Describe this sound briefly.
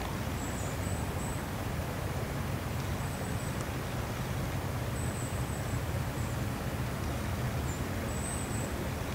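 Outdoor woodland ambience: faint, high-pitched chirps repeating irregularly over a steady low rumble, with a single click early on.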